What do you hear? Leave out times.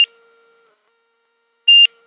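Light-aircraft stall warning beeping through the headset intercom during the landing flare.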